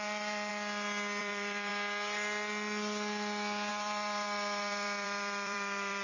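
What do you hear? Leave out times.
Electric detail sander running steadily against red cedar boards, sanding them down. It makes a continuous motor hum with small shifts in pitch a few times.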